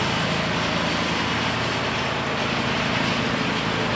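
Steady low vehicle rumble with an even hiss over it, running without change.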